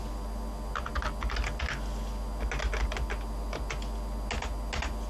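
Typing on a computer keyboard: several short runs of keystroke clicks at an uneven pace, with gaps between them.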